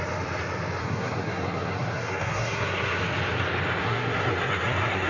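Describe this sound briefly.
Delta combine harvester cutting rice, its engine and machinery a steady drone that grows louder as the machine comes closer.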